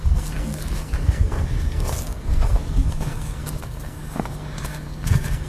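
Footsteps on dry dirt ground: a run of soft, irregular thuds over a low rumble.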